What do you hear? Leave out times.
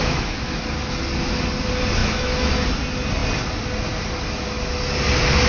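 Tram running along its rails, heard from on board: a steady low rumble of wheels on track with a thin, steady motor whine.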